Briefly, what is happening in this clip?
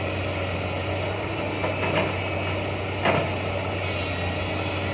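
JCB tracked excavator's diesel engine running steadily under load as it digs and loads soil, with a hydraulic whine that shifts in pitch as the arm works.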